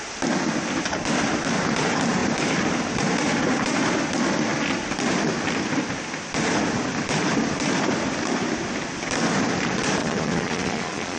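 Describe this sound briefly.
Fireworks display.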